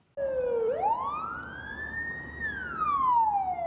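Ambulance siren wailing, one slow rise to a high pitch and a slow fall, then starting to rise again near the end. It is very loud at the roadside, close to 100 dB on a sound level meter, with road traffic underneath.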